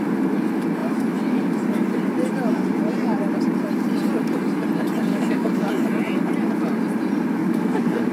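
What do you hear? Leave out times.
Steady rumble of engine and airflow noise inside the cabin of a Ryanair Boeing 737 descending on final approach.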